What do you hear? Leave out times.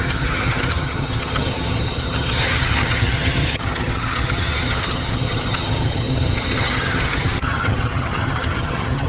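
Model tram running along the track: its small electric motor whirring and its wheels rattling and clicking on the rails, growing louder and softer as it moves along the layout.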